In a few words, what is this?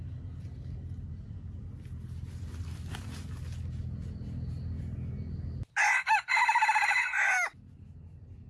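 rooster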